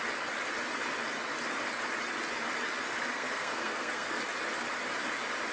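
Steady rushing of a small waterfall and mountain stream.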